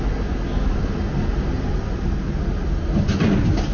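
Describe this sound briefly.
Vending machine dispensing a plastic-bagged candy apple over a steady low hum.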